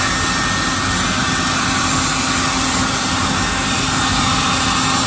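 Small handheld electric hair dryer running steadily, blowing hot air onto a wet cat's fur: an even rushing hiss with a faint steady hum.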